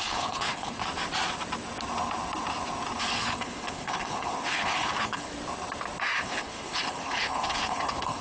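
Irregular scratchy rubbing and rustling with scattered sharp clicks, the loudest clicks coming about two-thirds of the way in: handling noise from the hand-held camera being moved around.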